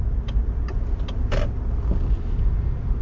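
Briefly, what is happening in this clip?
Car driving on city streets: a steady rumble of road and engine noise.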